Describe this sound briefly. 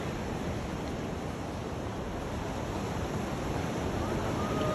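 Ocean surf: waves breaking and washing up the beach, a continuous rush that swells louder a few times.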